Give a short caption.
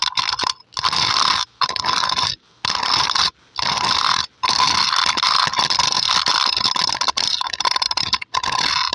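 Long polished fingernails scratching over a microphone's metal mesh grille, close up, in quick strokes with brief breaks between them.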